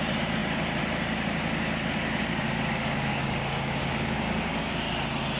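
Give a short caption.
Pressure washer running with a steady motor drone, and the hiss of its spray lance washing down a car.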